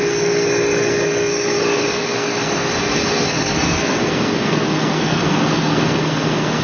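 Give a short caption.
Vintage Westinghouse 5,000 BTU window air conditioner running, its reciprocating compressor and fan making a steady hum with a whine.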